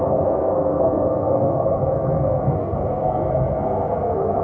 Record by: Alexandros Hadjitimotheou